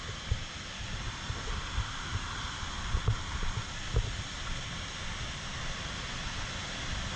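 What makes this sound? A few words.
waterfall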